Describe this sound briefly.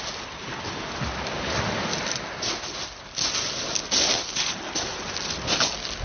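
Waves washing in on a shingle beach, with wind on the microphone.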